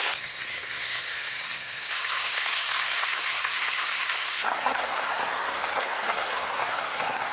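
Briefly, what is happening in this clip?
Masala- and cornflour-coated Spanish mackerel pieces deep-frying in hot oil in a large kadai: a dense, steady sizzle. The sizzle changes abruptly in level several times.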